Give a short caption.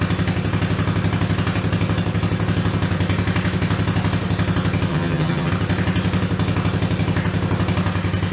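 OMC Mustang 310 skid steer's replacement engine running steadily, with an even, fast firing pulse, below its full RPM because the throttle lever is not yet adjusted.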